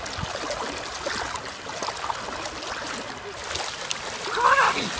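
Water splashing and sloshing as a person wades through shallow lake water, with a short pitched call that bends up and down about four and a half seconds in.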